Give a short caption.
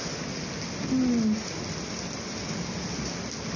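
Steady heavy rain of a monsoon thunderstorm, an even hiss of downpour.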